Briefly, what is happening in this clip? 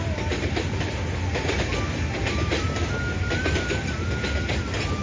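Loaded oil tank wagons of a freight train rolling slowly past on the rails: a steady heavy rumble, with wheels clicking over rail joints. A wavering high squeal comes and goes.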